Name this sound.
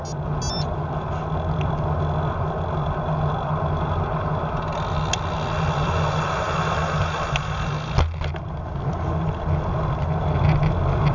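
wind noise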